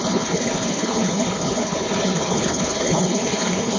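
30 W fibre laser engraver running as it marks a stainless steel plate: a steady electrical hum with an even hiss over it.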